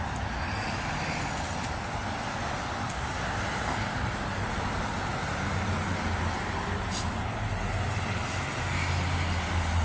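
Road traffic on a city street: a steady low rumble of passing vehicles, swelling slightly near the end.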